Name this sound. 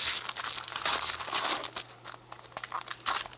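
card pack wrapper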